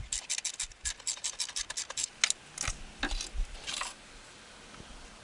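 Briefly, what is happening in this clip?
Ratchet wrench clicking in quick runs as a spark plug is turned out through an extension and universal joint, with metal tool knocks and scraping in between.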